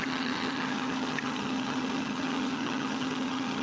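Fire engine running steadily at idle, an even droning hum with a constant low tone.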